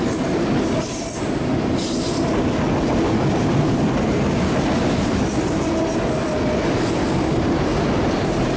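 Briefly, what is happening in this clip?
Empty autorack freight cars rolling past: a steady rumble and rattle of steel wheels on rail, with a wavering wheel squeal that comes and goes.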